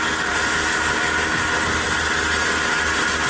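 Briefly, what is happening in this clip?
Cotton candy machine running, its spinner head turning with a steady hum and whir while sugar floss is spun out into the bowl.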